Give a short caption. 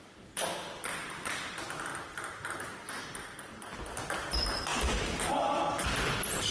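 A table tennis ball clicking off the bats and the table through serves and rallies in a large hall.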